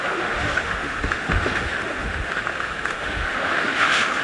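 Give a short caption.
Water splashing and churning as young African elephants roll and swim in a waterhole: a steady wash of disturbed water with frequent small splashes.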